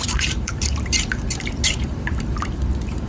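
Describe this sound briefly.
Wire balloon whisk beating a runny egg mixture in a ceramic bowl.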